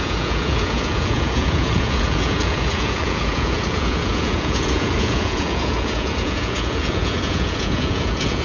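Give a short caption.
Massey Ferguson 9500 tractor's diesel engine running steadily, driving a tractor-powered thresher whose drum and fan add a continuous mechanical rumble and rattle.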